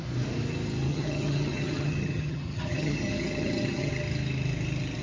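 A steady low mechanical hum, like a motor running, with faint higher tones over it.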